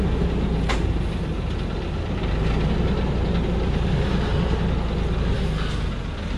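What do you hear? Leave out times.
Loaded diesel truck's engine running low and steady as it crawls down a steep rutted dirt track, its loudness swelling and easing slightly.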